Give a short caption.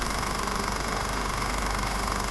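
A steady mechanical hum with hiss that does not change in level or pitch.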